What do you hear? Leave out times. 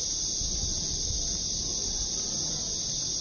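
A dense chorus of insects, cricket-like, keeping up a steady high-pitched hiss without a break.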